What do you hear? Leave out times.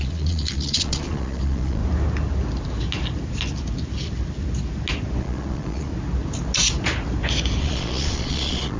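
Fishing line rubbing and sliding through fingers as a knot is tied round a hook: faint scratchy rubs with a few sharp ticks, over a low steady background rumble.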